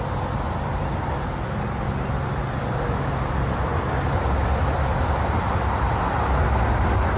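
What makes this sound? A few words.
insects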